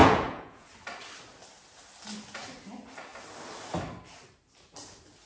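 Wooden boards being knocked and set down on a stack on a wooden table: a loud wooden knock under half a second in, a second knock about four seconds in, with lighter knocks between.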